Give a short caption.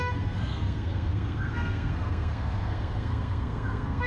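Busy city street traffic: a steady rumble of engines with several short horn toots from passing vehicles.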